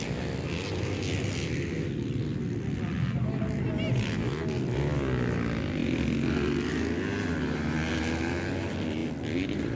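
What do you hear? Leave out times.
Several 250cc four-stroke motocross bikes racing on a dirt track, their engines overlapping and revving up and down as the riders work the throttle.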